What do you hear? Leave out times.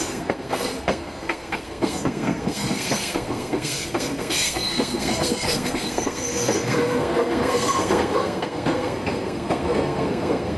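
Izu Kyuko 8000 series electric train, heard from inside the car, accelerating.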